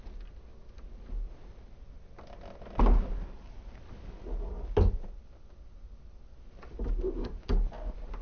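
Turret reloading press cycling a .257 Roberts brass case through the full-length sizing die: a sharp clunk about two and a half seconds in, a second clunk about four and a half seconds in, and small handling clicks around them.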